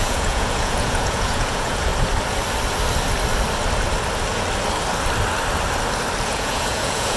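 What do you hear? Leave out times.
Swollen creek in flood after heavy rain, fast muddy water rushing steadily as an even, continuous wash.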